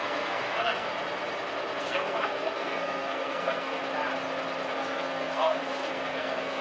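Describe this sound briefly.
Single-deck bus heard from inside the passenger saloon while under way: the engine and drivetrain hum steadily over interior rattles.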